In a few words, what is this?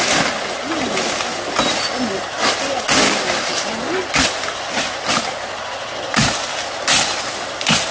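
chopping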